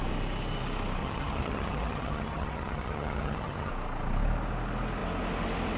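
Farm tractor's diesel engine running steadily, with its note shifting and a brief louder surge about four and a half seconds in.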